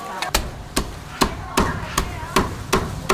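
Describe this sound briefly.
A knife chopping on a chopping board.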